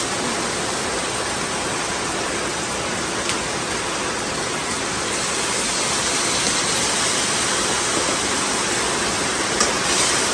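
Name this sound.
rain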